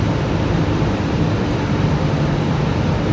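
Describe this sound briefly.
Steady hum and hiss of an Alstom Metropolis C830C metro train standing at a platform with its doors open, its onboard equipment running while the train waits to depart.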